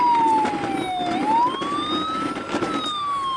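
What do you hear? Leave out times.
Ambulance siren wailing.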